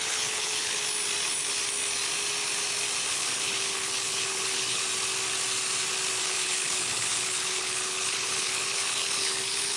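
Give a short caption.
Grinder with a cutting wheel running under load, cutting through steel sheet metal of a car's engine bay.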